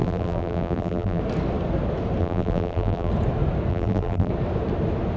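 Steady outdoor urban background noise, mostly a low rumble, with a few faint ticks.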